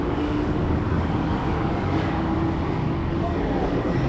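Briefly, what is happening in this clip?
Street traffic on wet roads.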